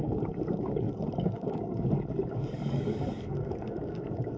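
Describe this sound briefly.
Scuba regulator breathing heard underwater through the camera's housing: long stretches of bubbling from exhaled air, broken by three short hisses of inhalation.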